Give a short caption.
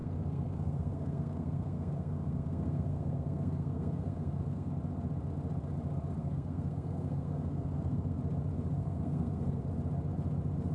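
An engine running steadily: a low, even rumble with a constant hum and no change in level.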